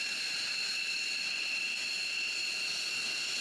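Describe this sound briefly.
F-15J Eagle fighter's jet engines running on the ground with a loud, steady high-pitched whine.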